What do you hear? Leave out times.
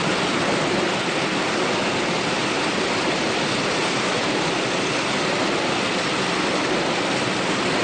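Freight train of covered sliding-wall wagons rolling past close by, a steady rushing of wheels on rail.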